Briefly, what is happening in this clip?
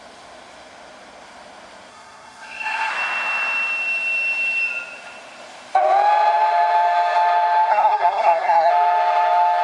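Soviet L-class steam locomotive venting steam with a steady hiss.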